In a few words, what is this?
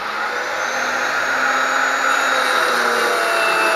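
power saw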